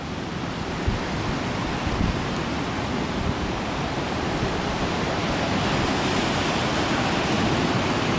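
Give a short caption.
Waves breaking on a rocky reef shore: a steady rush of surf, with wind on the microphone and a few light knocks.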